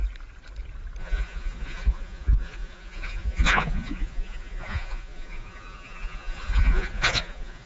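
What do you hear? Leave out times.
Water sloshing and gurgling around a dive camera.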